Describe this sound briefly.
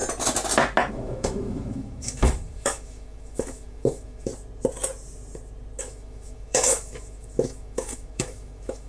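Kitchen utensils clinking and knocking against bowls and dishes.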